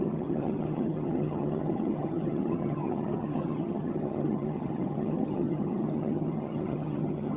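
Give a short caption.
Jet airliner cabin noise in flight: the engines and rushing air heard from a window seat as one loud, constant, even drone with a steady low hum in it.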